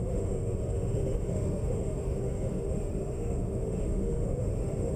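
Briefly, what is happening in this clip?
Steady rush of wind buffeting the microphone and road noise from a vehicle driving at speed, heard from inside the cab with the window open; a deep, unchanging rumble throughout.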